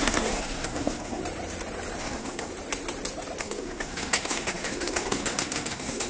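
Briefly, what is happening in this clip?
Flock of fighting pigeons flapping and clapping their wings as they take off and fly around the loft: a rustling wing noise full of sharp claps, swelling in several louder bursts.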